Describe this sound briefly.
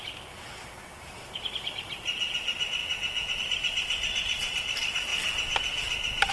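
Wild birds calling: a few short chirping calls.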